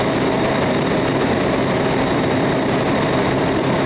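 Steady drone of a Quest Kodiak 100's Pratt & Whitney PT6A turboprop and propeller at cruise power, heard inside the cockpit, with a low hum under a broad rushing noise.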